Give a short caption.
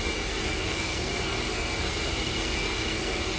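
Steady hiss and low hum of the recording's background noise, with faint steady tones and no distinct sounds.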